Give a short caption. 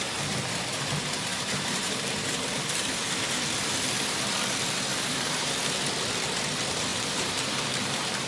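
Märklin H0 model trains running on the stamped-metal M track.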